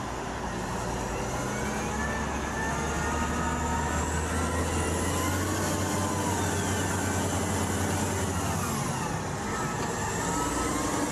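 Caterpillar 990 wheel loader's diesel engine working under load as the bucket digs into the coal pile. A deep steady drone grows louder from about four seconds in until nearly nine seconds in, with whines rising and falling over it.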